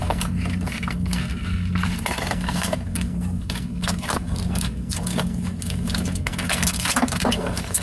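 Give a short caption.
Plastic food packaging being handled and torn open: crinkling, scraping and many short clicks, over a steady low hum.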